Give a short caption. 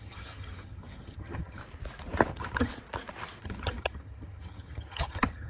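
Scattered clicks, knocks and rustles of hand work with pliers on a dirt bike's handlebar grip.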